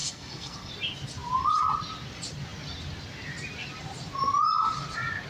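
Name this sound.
kitten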